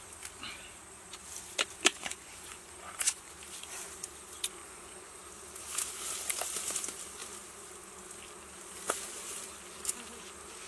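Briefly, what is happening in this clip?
Bees buzzing in a steady hum around a wild honeycomb, with scattered sharp clicks and rustles through it.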